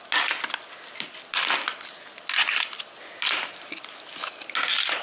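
A spoon stirring chicken wings in oily marinade in a plastic bowl: a run of short stirring strokes, each a second or so apart.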